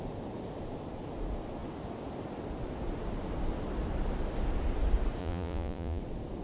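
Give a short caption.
Ocean surf.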